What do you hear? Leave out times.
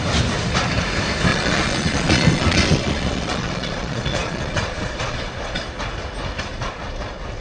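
Steam locomotive passing.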